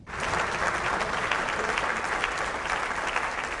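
Crowd applause, a dense steady clapping that starts suddenly just after the beginning and begins to fade at the end.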